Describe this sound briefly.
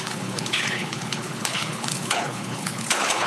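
Chicken feet sizzling over a charcoal grill, with scattered sharp crackles over a steady hum.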